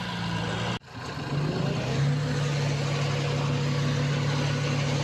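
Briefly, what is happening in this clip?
Diesel engines of a small crawler bulldozer and a dump truck running.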